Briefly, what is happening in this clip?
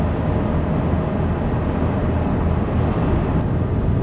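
A car driving along a rural road, with steady engine and tyre noise.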